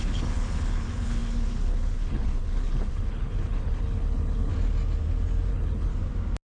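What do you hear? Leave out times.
Steady low rumble of a car driving along a road, engine and tyre noise heard from inside the car.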